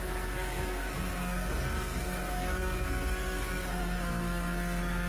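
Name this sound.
generator rig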